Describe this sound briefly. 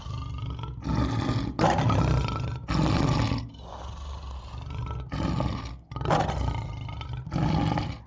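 Lion roaring: a loud series of deep roars.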